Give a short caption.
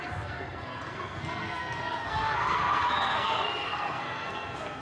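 Volleyball rally in a gymnasium: the ball is struck and bounces on the hardwood floor.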